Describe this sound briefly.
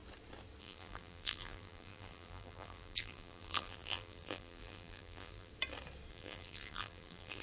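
Close-miked eating: crisp crunches of biting into fresh cucumber slices and chewing roasted pasta, scattered sharp bites over a steady low hum.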